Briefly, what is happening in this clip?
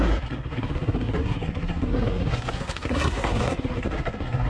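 Single-cylinder dual-sport motorcycle engine running steadily while riding, over a noisy rush.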